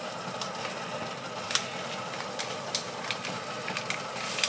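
Gloved hands handling paper tea-bag wrappers: a few short, soft crinkles and rustles over a steady background hiss.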